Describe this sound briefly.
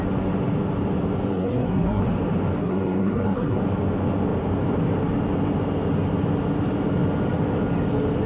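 Steady engine drone and road noise inside a moving vehicle's cabin at cruising speed, with a low held engine hum.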